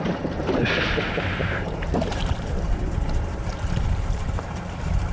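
Wind buffeting the microphone and water lapping around a small fishing boat, with a few light knocks and a short hiss about a second in.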